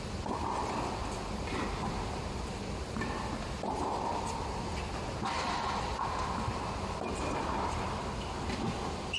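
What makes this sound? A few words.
tennis ball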